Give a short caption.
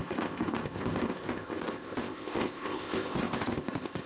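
Fireworks display.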